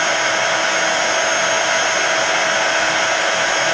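Craft embossing heat tool blowing steadily, a constant rush of air with a fixed motor hum and a faint high whine, as it melts embossing powder until it goes shiny.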